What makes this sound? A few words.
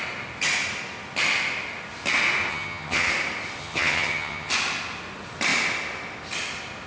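knocks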